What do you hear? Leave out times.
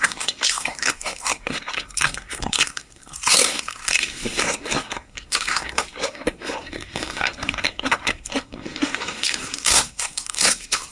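Close-miked eating: crisp deep-fried food, seen as a fried dumpling, bitten and chewed in irregular runs of crunches, with wet chewing between them.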